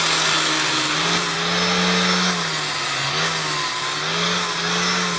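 Chicago Electric angle grinder with a flap disc sanding down the wooden handle scales of a knife, a steady grinding hiss over the motor's hum, which wavers in pitch as the disc is pressed into the wood.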